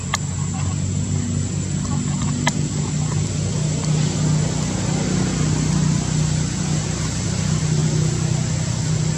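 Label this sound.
vehicle engine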